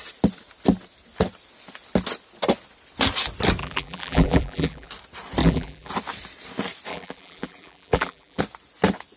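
Footsteps on snow and snow-covered concrete: a run of sharp, irregular steps and thuds, about two a second, loudest around the middle.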